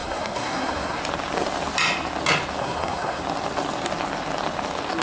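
Pot of cockles cooking over heat: a steady bubbling hiss, with two sharp clinks about one and a half seconds in and a few more near the end.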